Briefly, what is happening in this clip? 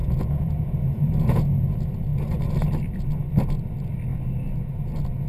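Rally car engine heard from inside the cabin, driven hard on a snowy stage: the revs rise and fall repeatedly with gear changes, with a few sharp knocks along the way.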